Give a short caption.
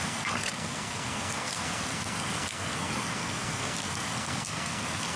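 Garlic slices sizzling in oil in a black pan over an open wood fire, with the fire crackling.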